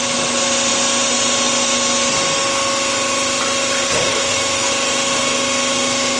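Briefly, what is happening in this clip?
Concrete block making line running on test: electric motors and drive machinery give a steady whine of several tones over a mechanical hiss, with a few scattered metal clunks.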